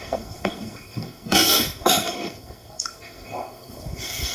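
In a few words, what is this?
spoon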